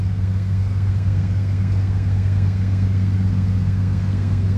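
A steady low hum, unchanging in pitch and level, over a faint hiss.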